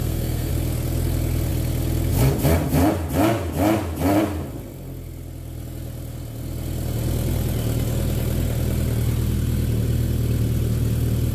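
Yamaha XS1100 air-cooled inline-four engine idling while warming up after a cold start. About two and a half seconds in, the throttle is blipped about five times in quick succession, each rev rising and falling, before it settles back to a steady idle.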